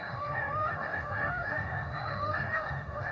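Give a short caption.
A large flock of geese honking on the wing, many calls overlapping into a continuous clamour that holds steady throughout.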